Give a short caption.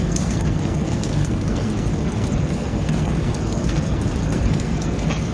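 Steady rain falling, with many separate drops ticking and pattering on a surface.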